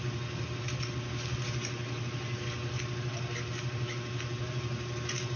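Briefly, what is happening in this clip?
Plastic wet-wipe lids being handled and tested, with scattered sharp clicks of the flip-tops snapping and the crinkle of plastic wrap.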